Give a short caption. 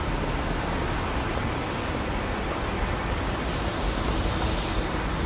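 Steady street traffic noise: a continuous wash of passing cars and engines at a busy junction.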